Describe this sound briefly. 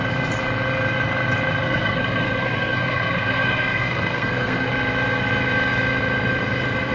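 Diesel engines and hydraulics of Cat excavators working, with a steady whine over the engine sound.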